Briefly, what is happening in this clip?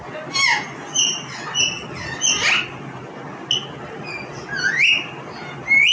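Indian ringneck parakeet giving an irregular string of short whistled calls and chirps that slide in pitch.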